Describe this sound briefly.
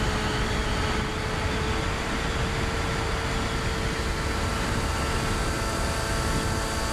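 Electric motor and propeller of a Bixler 2 RC foam plane, heard from a GoPro mounted on it: a steady whine of several tones over heavy wind rush on the microphone.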